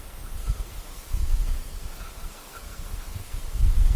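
A faint bird call: a quick series of short, evenly spaced notes at one pitch, heard twice, near the start and again in the second half, about five notes a second. An irregular low rumble runs underneath.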